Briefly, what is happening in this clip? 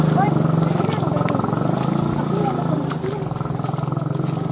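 A motorcycle engine passes close by.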